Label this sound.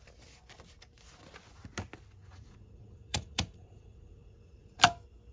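paper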